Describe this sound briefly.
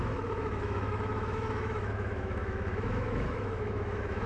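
All-terrain vehicle engine running continuously while riding, its pitch wavering gently up and down with the throttle.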